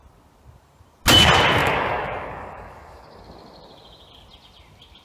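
A single 7mm Remington Magnum rifle shot about a second in, fired into the ballistic gel blocks from 100 metres: one sharp report that echoes away over about two seconds. A small bird chirps near the end.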